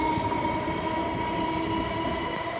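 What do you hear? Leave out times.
Electric local train (EMU) moving away down the line, a steady whine over a rumble that falls slightly in pitch and fades steadily as it recedes.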